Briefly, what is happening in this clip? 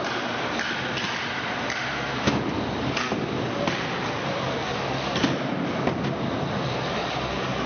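Hobbyweight combat robots fighting: a drum-spinner robot striking a wooden thwack bot, with several sharp knocks spread irregularly over a steady background noise.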